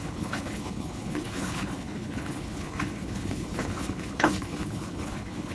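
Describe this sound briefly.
Chicken gizzards and livers sizzling in their juices in a stainless steel pan, a steady frying noise, with a few sharp knocks of a spatula against the pan.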